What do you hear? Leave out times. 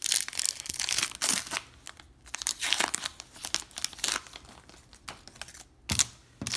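Foil wrapper of a 2018 Bowman baseball card pack being torn open and crinkled by hand.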